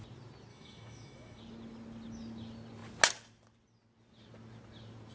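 Slowpitch softball bat striking a softball: one sharp crack about three seconds in, with faint bird chirps behind it.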